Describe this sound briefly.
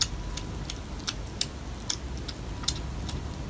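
A kitten chewing dry cat kibble.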